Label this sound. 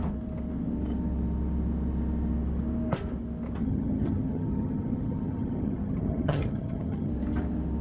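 pile driving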